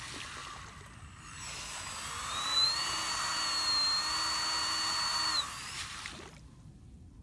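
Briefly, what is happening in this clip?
Small 2212 brushless motor driving a handheld water-jet pump, whining at a steady high pitch over the hiss of the water jet.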